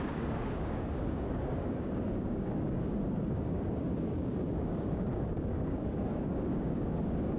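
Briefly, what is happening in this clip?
Steady wind rushing over a harness-mounted camera microphone in paraglider flight.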